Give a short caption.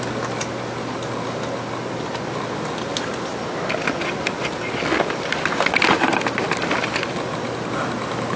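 Electric model train rolling along sectional track past the microphone.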